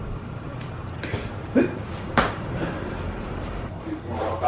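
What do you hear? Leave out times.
A man's short laugh.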